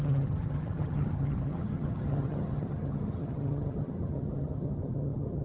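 Low, steady rumble of a nuclear explosion on archive test footage, starting abruptly and running on without a break.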